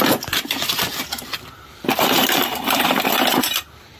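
Small objects clattering and rattling as hands rummage through a box of odds and ends, in two spells of dense, rapid clatter, the second starting about two seconds in.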